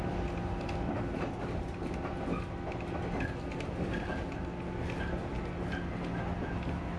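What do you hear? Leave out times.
JR Sanyo Main Line train running at speed, heard from inside the carriage: a steady rumble of wheels on the rails with a constant low hum and scattered light clicks.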